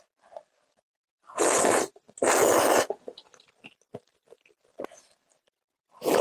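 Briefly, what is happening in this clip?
A person slurping kalguksu noodles and broth.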